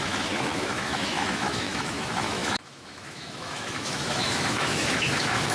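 Steady rain falling. The sound drops away suddenly about halfway through and swells back up over the next couple of seconds.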